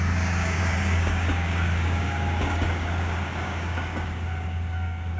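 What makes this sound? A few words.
level crossing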